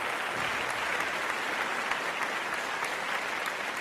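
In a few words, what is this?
applause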